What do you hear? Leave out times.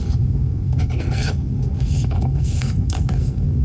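Trading cards and a thin clear plastic sleeve being handled and peeled apart, giving scattered soft rustles and crinkles over a steady low hum.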